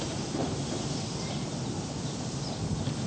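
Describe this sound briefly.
Train of a 15-inch-gauge miniature steam railway running away down the line, its wheels clattering over the rail joints and points in many irregular knocks.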